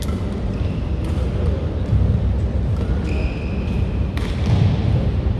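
Badminton rally: a few sharp cracks of racket strings striking the shuttlecock, with a short squeal of court shoes on the floor between hits.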